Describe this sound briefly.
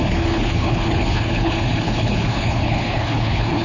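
Larue snow blower on a wheel loader and a dump truck's diesel engine running steadily while the blower throws snow into the truck box.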